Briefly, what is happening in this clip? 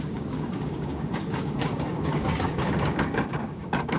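Ride-on miniature steam railway train running along its track: a steady rumble and clatter of wheels on rail.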